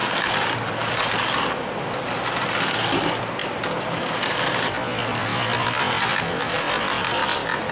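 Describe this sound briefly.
Toy RC car's small electric motor whirring steadily.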